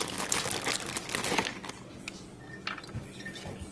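Plastic food packaging crinkling and rustling in the hands as shredded carrots are taken out and dropped into jars, busiest in the first two seconds, then a few soft isolated clicks.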